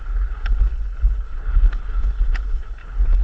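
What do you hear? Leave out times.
Wind buffeting the microphone of a camera riding fast down a groomed ski run, a heavy gusting rumble, with the scrape and hiss of edges sliding over packed snow.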